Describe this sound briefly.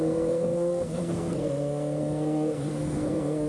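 Benelli 600i's inline-four engine running under way, its exhaust note holding and slowly climbing in pitch.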